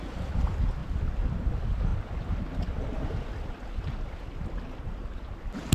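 Wind buffeting the microphone in an uneven low rumble, with sea swell washing against the rocks.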